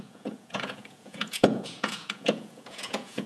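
Metal clicks and knocks as a rear shock absorber is worked onto its mounting bolt, with one sharp knock about a second in. Quicker clicking follows as a socket ratchet comes into use near the end.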